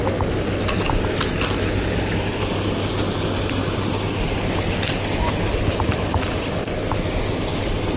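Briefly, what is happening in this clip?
Steady outdoor wash of wind and splashing pond water, with scattered sharp clicks and taps from handling a spinning rod and reel and a landed fish on the concrete edge.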